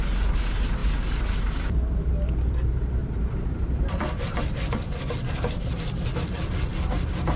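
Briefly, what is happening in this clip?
A stiff hand brush scrubbing the copper fin core of a truck radiator, heard as two long stretches of rapid rubbing strokes. A steady low rumble runs under it.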